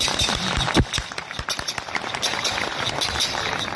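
Reso-reso, a ridged scraper, being scraped with a stick in quick rhythmic strokes, giving a rapid run of sharp clicks.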